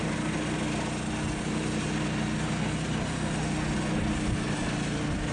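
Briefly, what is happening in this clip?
Small air-cooled gasoline engine running steadily, driving a large circular ice saw through lake ice, with a hiss from the blade cutting the ice.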